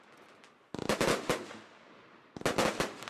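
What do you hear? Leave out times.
SRPyro Gold Edition 35-shot, 25 mm fan cake firing.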